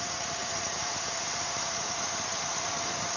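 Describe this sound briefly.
XPower electric air blower running steadily, its air jet blasting through a washed drone's brushless motor to blow the water out.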